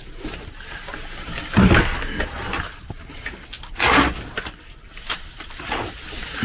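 Handling noise from plastic orchid pots on a windowsill: a pot knocks about one and a half seconds in, then it scrapes or rustles as it is gripped and turned about three and a half seconds in, with a smaller bump near the end.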